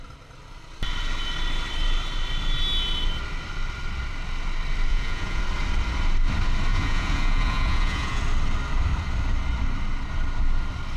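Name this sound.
motorcycle ride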